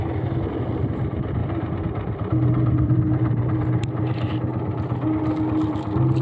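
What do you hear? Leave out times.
Small fishing boat's engine running steadily at low speed.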